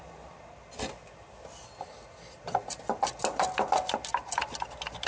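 A plastic coolant bypass elbow on a 3800 V6 being twisted and worked loose by hand: a single click, then from about two and a half seconds in a rapid, uneven run of clicks and creaks, about five a second.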